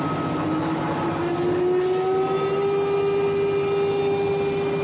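CNC router spindle running with a steady high whine as its bit carves grooves into a PVC/ABS sheet. The whine rises slightly in pitch over the first two seconds, then holds steady.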